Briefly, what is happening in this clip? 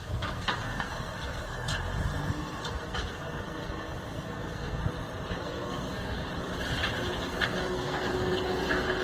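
A Mercedes tipper truck's diesel engine runs steadily while the hydraulic tipping ram raises the loaded body.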